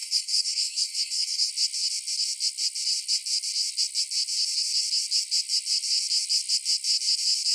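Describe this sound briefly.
Cicadas calling: a steady, high-pitched, rapidly pulsing buzz that keeps on without a break.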